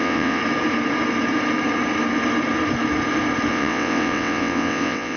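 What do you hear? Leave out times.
Electric drill running steadily as a twist bit bores through the steel tang of a machete, cutting curled chips, to make the handle holes.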